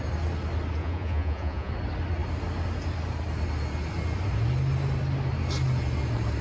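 A low engine hum runs steadily, with its pitch rising for a second or so about four and a half seconds in and then settling back.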